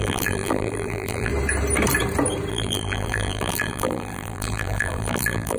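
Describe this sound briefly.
Automatic tea-bag packing machine running, its cycle making a steady rhythm of sharp clicks over a pulsing hum, with short high squeaks.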